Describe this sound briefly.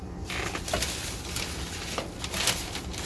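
Plastic bottles and soil being handled: irregular rustling, crinkling and light clicks, over a steady low hum.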